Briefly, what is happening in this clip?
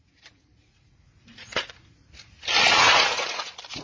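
Chunks of ice poured into an aluminium basin.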